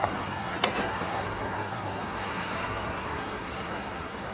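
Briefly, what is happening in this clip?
Steady outdoor street and traffic noise from passing vehicles.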